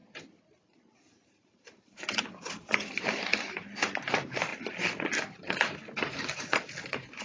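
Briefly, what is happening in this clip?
Sheet of paper being folded and creased by hand, origami-style.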